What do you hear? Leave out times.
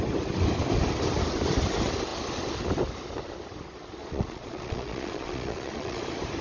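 Rough sea waves breaking and washing over large coastal rocks, a continuous surging hiss of surf.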